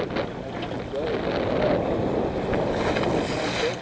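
Steady wind and sea noise on the deck of a sportfishing boat, with a low hum underneath and faint voices; a hiss swells near the end.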